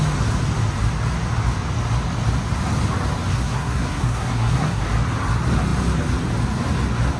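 Engine of an old, roughly 40-year-old city bus running loud and steady as the bus drives, heard from inside at the open side window with wind and road noise over it.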